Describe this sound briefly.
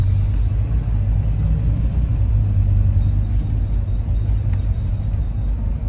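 Double-decker bus engine and drivetrain heard from inside on the upper deck.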